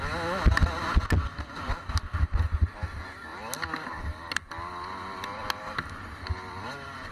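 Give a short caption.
Dirt bike engine revving up and down as the bike is ridden over a bumpy motocross track, with repeated sharp knocks and rattles from the ruts.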